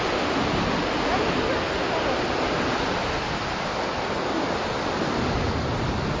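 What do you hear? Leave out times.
Steady rush of cascading water from a mountain waterfall.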